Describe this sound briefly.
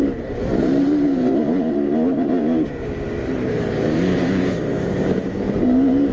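Dirt bike engine running hard, its pitch rising and falling over and over as the rider opens and closes the throttle and shifts, with wind rushing over the helmet camera and a few sharp knocks from the bike over bumps.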